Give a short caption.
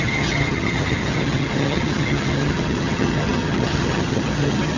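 Freight cars of a mixed freight train rolling past: a steady, loud rumble of steel wheels on rail.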